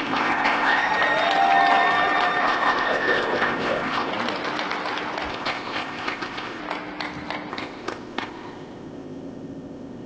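Arena audience applauding, with some cheering in the first few seconds; the clapping thins out and fades over the last few seconds.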